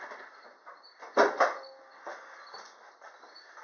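Two sharp knocks in quick succession about one and a half seconds in, over faint handling and shuffling noise.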